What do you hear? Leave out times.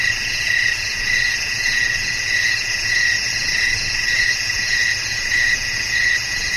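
Crickets chirping at night.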